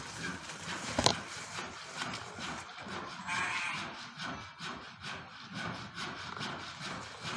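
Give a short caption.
Outdoor background of scattered rustles and clicks.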